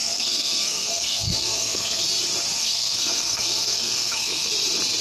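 Dense chorus of summer insects, a steady high-pitched drone with no pause. A soft low thump sounds about a second in.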